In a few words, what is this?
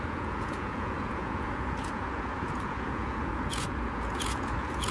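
train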